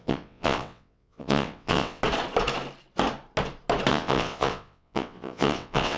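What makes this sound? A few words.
knocking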